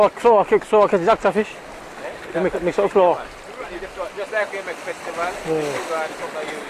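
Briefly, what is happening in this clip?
Sea surf washing among shoreline rocks, a steady rushing.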